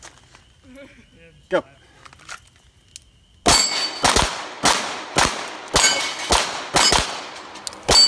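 Two pistols, a Glock 19 and a Beretta, fire about ten quick shots over some four and a half seconds, starting about three and a half seconds in. Steel plates ring with a ding when hit.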